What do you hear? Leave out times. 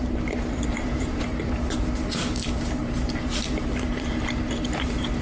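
Close-miked chewing and mouth sounds of a person eating deep-dish supreme pizza, with scattered sharp clicks and short crunches. A steady low hum runs underneath.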